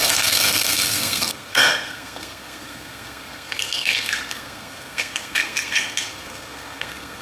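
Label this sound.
frying pot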